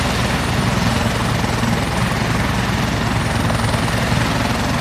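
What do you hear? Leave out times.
Sikorsky S-76 helicopter running on the ground with its rotors turning: a steady rotor and engine din with a thin high turbine whine over it.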